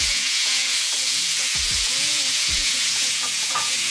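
Sliced peaches sizzling in melted butter in an enameled pan while a silicone spatula stirs them: a steady frying hiss broken by a few short, soft low thuds.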